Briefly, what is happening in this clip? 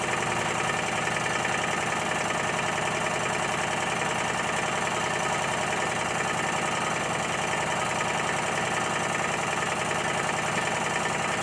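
Scratch-built brass 'Minnie'-type live steam model traction engine running under steam on the bench, a steady mechanical running sound of its engine and gearing.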